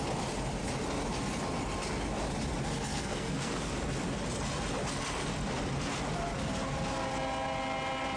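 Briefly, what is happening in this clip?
Passenger train rolling along the track, heard from aboard a coach, with a steady rumble of wheels on rail.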